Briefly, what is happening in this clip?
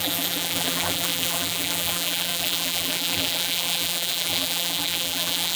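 Chopped beef sizzling steadily as it fries in a cast-iron skillet.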